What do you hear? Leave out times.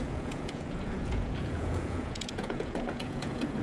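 Mountain bike rolling on asphalt: steady tyre and wind noise.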